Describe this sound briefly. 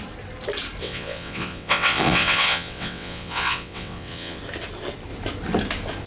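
Glass jar's screw lid being twisted open amid tableware clinking.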